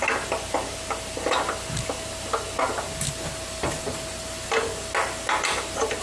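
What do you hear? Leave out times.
Metal clicks and clinks of a camshaft being worked into a Predator 212cc engine's crankcase, its gear knocking against the crankshaft timing gear over several tries to seat it in the right tooth.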